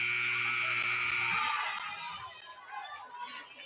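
Gym scoreboard horn giving a steady buzz at the end of the fourth quarter. It cuts off about one and a half seconds in, leaving crowd voices and chatter.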